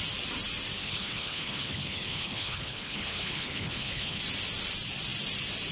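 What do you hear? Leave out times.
Steady hiss of a CNC laser cutting machine at work cutting sheet-metal grill patterns.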